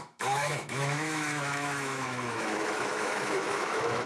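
Hand-held immersion (stick) blender blending a thick fruit smoothie in a plastic beaker: a brief pulse, then a steady run of about four seconds whose motor pitch sags a little under the load, stopping abruptly.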